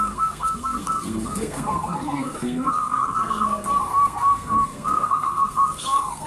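Caged zebra doves (perkutut) cooing: a quick, rippling run of notes, at times two lines overlapping, that goes on without a break and stops right at the end.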